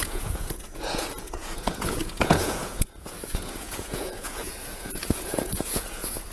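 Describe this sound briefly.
Footsteps crunching in snow while a mountain bike is pushed through fallen conifer branches.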